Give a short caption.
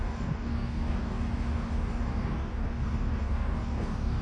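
City street traffic at an intersection: cars and a bus passing and turning over a steady heavy low rumble.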